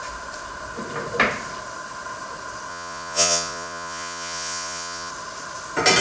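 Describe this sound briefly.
Metal cooking utensils clattering against pots and pans in four short bursts, the last the loudest, over a faint steady hum.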